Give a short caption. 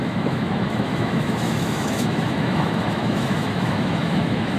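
Steady running noise inside the cabin of an N700-series Shinkansen travelling at high speed.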